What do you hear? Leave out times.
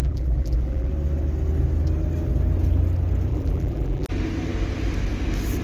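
Steady low rumble of a moving vehicle.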